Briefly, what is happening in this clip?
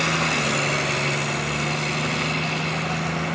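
Garbage truck engine running steadily.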